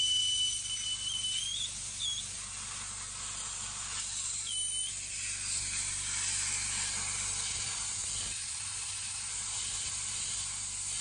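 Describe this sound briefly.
Air hissing loudly out of a freshly mounted Michelin tire through the open valve stem, its core pulled.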